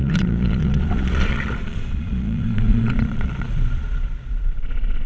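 A Can-Am ATV engine revs up and eases off twice as the machine pushes through a deep mud puddle, with water splashing around it. The engine note drops back near the end.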